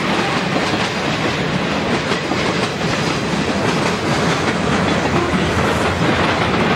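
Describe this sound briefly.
Freight train cars rolling past: a steady rumble of steel wheels on rail with the clickety-clack of wheels passing over rail joints.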